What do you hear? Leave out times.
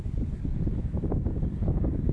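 Wind buffeting the microphone.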